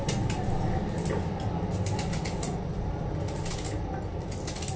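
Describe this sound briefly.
Kitchen knife slicing rings off a raw bitter gourd (karela) held in the hand, a series of short crisp crunches, one or a few with each slice.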